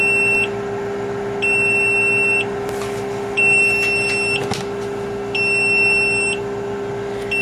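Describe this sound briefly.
Automatic egg incubator's alarm beeping.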